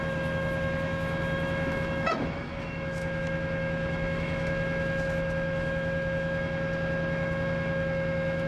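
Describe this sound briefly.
M270 MLRS launcher's diesel engine running steadily with a constant whine over it while its hoist lifts a rocket pod container.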